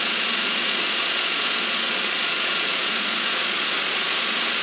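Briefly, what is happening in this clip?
Burr King belt grinder running, its abrasive belt grinding the point of a steel drill bit held against the contact wheel.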